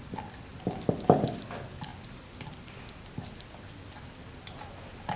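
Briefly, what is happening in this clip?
Doberman gnawing a raw beef leg bone.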